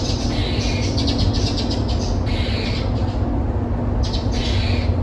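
Small backyard songbirds chirping in several short bursts of rapid, repeated high notes, with a steady low hum underneath.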